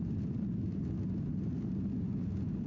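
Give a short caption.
Steady low rumble of a Boeing 737-800 heard from inside its cabin while taxiing, its CFM56 engines at low power. It holds an even level throughout, without the rise of a takeoff run.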